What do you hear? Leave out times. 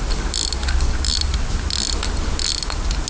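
Vostok Amphibia automatic dive watch being hand-wound at the crown.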